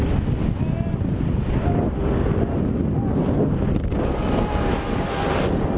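Loud, steady wind buffeting the camera microphone as a tandem skydiver leaves an aircraft door and drops into freefall.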